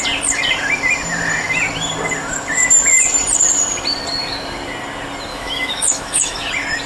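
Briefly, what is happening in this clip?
Several wild birds chirping and calling over one another in many short whistled notes and trills.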